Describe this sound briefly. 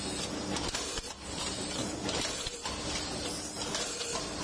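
Automatic tube filling machine running: a steady clatter of repeated mechanical knocks from the indexing table and actuators, with air hissing throughout. A steady hum under it stops and restarts a few times.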